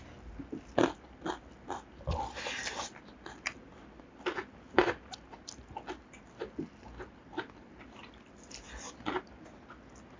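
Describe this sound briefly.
Close-miked chewing and crunching of two people eating rice, curry and raw greens by hand: irregular wet mouth sounds and crisp bites.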